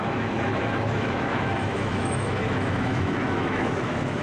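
Boeing 777-300ER's two GE90 turbofan engines at takeoff thrust as the airliner climbs out: loud, steady jet noise.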